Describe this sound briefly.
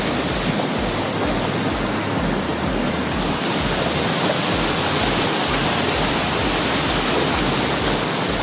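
Water rushing steadily over a low weir and around rocks, a white-water cascade.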